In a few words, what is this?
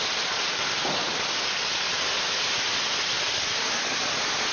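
firecracker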